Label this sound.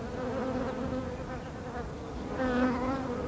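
honeybee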